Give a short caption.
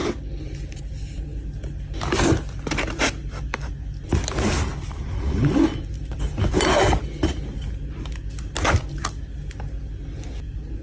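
Paper, tissue and packaging rustling and crinkling as food items are lifted out of a canvas tote bag, in irregular bursts with a few light knocks of jars and canisters being handled.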